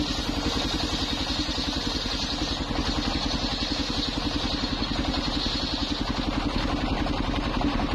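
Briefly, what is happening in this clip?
Belt-driven circular saw on a mobile sawmill rig, its stationary engine running steadily while the blade spins and cuts old coconut wood.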